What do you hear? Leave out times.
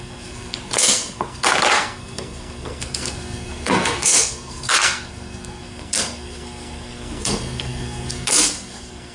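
About a dozen sharp metallic clicks and snaps at irregular intervals as needle-nose pliers pull the carbon brushes out of the spring-loaded brush holders of a Delco 37MT starter.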